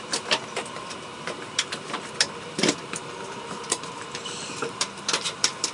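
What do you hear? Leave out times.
Irregular clicks, rattles and knocks of carpentry on a wooden roof-truss frame.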